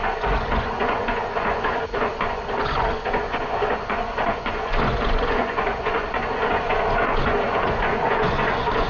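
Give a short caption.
Passenger train running: a steady rumble with rapid clickety-clack of the wheels over the rail joints.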